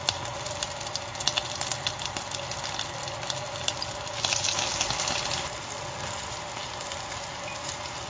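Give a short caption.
Small whole fish frying in hot oil in a pan.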